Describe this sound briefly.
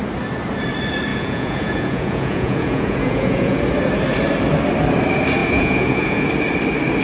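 Moscow Metro train running on the rails.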